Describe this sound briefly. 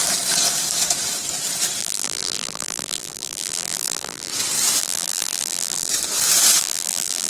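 Dry grass and leaf litter rustling and crackling close to the microphone as hands push through it.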